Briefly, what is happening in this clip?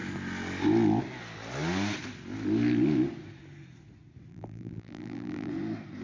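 Dirt bike engine revving up and dropping back over and over as it is ridden hard around a dirt track, with the pitch climbing and falling through the gears.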